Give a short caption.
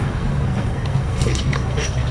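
Close-up eating sounds of a person slurping and chewing noodles in broth.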